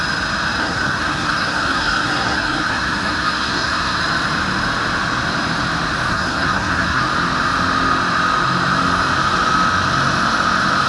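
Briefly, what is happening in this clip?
De Havilland Canada DHC-6-300 Twin Otter's Pratt & Whitney Canada PT6A-27 turboprop engines running after start.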